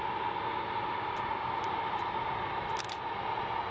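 Airbus A220-300 with its Pratt & Whitney PW1500G geared turbofans running, a loud steady rush of jet noise with a constant high hum over it. There is a brief crackle about three seconds in.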